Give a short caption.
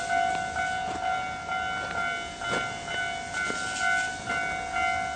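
Japanese level-crossing warning bell ringing, a steady pitched ding repeated at an even rhythm.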